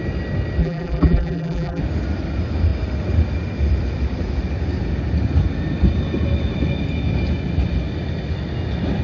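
Alstom Regio Citadis light-rail tram running past close by and moving off along the track: a steady low rumble of wheels on rail, with faint high whines above it and a few light knocks.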